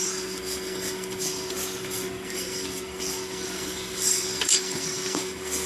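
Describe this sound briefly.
Graphite pencil sketching on paper, light scratchy strokes, over a steady low hum.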